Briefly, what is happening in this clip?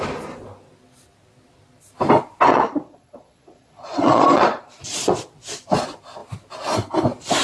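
A series of irregular short knocks and scrapes of kitchenware being handled on a counter: a glass baking dish and a plastic cutting board being moved and set down.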